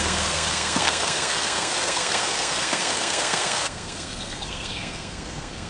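Waterfall running with a steady, full rushing noise. About three and a half seconds in, it cuts off abruptly to a quieter forest ambience with a few faint high chirps.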